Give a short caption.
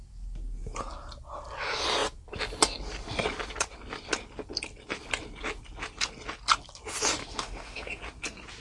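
A person chewing and biting food.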